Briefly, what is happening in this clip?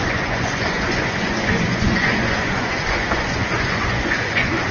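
Steady rain falling on wet paving and puddles, an even hiss.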